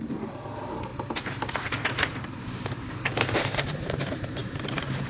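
Paper crinkling and rustling in three short spells over a steady low hum: the transfer sheet being handled on a freshly pressed cotton bag.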